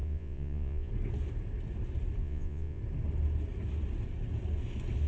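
Steady low rumble of a moving passenger train heard from inside the carriage: the wheels running on the rails and the car's own running noise.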